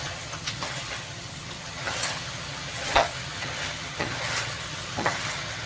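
A spatula stirring chunks of beef and vegetables in a stainless steel pot, scraping and knocking against the pot about once a second, the loudest knock a little past the middle, over a steady sizzle from the cooking stew.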